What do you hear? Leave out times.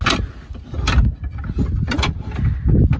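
Slatted wooden roll-top folding camp table being unfolded and set up.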